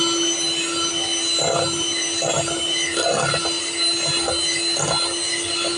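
Electric hand mixer running at a steady speed, its beaters whisking egg yolks and sugar in a glass bowl. Short irregular scrapes and clatters come from the beaters in the bowl over the motor's steady hum.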